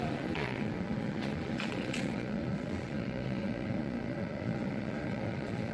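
One sharp knock about half a second in, then a few light taps, typical of a small spoon striking a pot, over a steady low hum.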